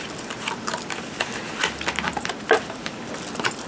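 Cards being handled and laid down on a cloth-covered spread: soft taps and rustles, with two sharper clicks, one just under two seconds in and one near three seconds in.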